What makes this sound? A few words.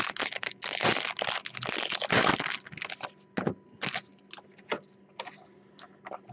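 foil wrapper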